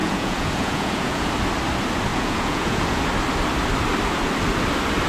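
Waterfall's water rushing steadily.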